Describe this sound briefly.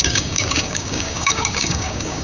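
Cutlery clinking and scraping against a plate in a dozen or so short, scattered clicks, as food is scooped up while eating.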